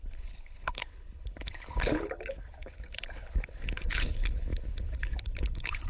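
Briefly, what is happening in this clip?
Water sloshing and gurgling around a camera riding at the sea surface, as it dips under and comes back up, with many irregular sharp splashes against it.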